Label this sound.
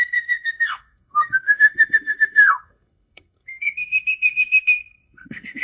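parakeet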